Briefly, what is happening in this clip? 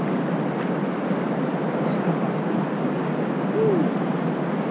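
Steady rushing of a small rocky trout stream flowing over stones.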